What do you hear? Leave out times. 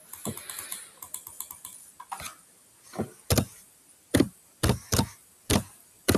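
Typing on a computer keyboard: a few scattered light clicks.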